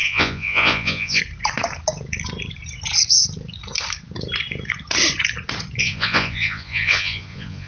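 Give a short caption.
Tabby cat crunching dry kibble: many short, irregular crunches as it chews.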